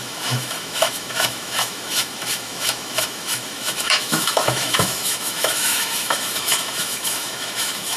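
Small clicks, taps and rubbing of a slotted screwdriver working against the rifle's butt plate, with a sharp click about four seconds in and a few knocks just after it.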